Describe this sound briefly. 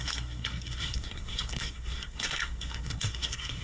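Cardboard-backed plastic blister pack being torn and pried open by hand, with crinkling plastic and scattered clicks.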